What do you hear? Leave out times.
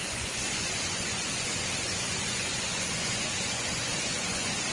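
Water spilling over a low concrete weir in a channel: a steady, even rushing.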